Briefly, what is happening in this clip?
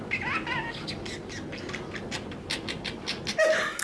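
Pet budgerigar and cockatiel chirping and chattering in quick, short high notes.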